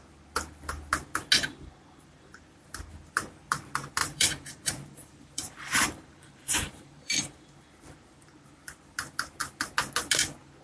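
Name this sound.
knife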